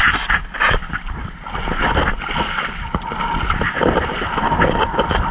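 Shallow seawater sloshing with wind on the microphone, broken by scattered sharp knocks, the loudest about a third of half a second in and again near the end.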